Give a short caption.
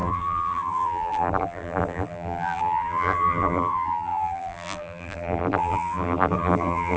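Emergency siren wailing.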